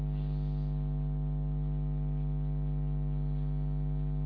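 Steady buzzy electrical mains hum, a low drone with a ladder of overtones.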